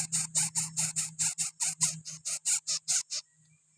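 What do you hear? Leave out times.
Coucal nestlings begging while being fed.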